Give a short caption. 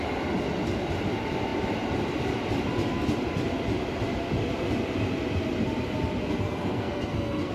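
KRL Commuter Line 205-series electric train pulling into a station and braking to a stop.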